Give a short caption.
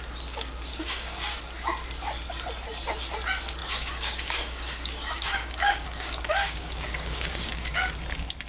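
Three-week-old Shetland sheepdog puppies eating soft food from a plate: wet lapping and smacking clicks, mixed with frequent short, high squeaks and whimpers.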